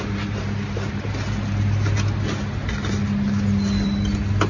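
A steady low hum runs throughout, under the handling noises of a stiff rubber floor mat being pushed into place in a pickup's cab. There is a sharp click at the start and another near the end.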